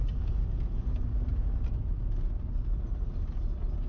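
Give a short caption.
Old Volkswagen van's diesel engine running at low speed, heard from inside the cab as the van pulls into a fuel station.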